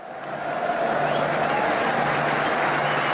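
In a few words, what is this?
crowd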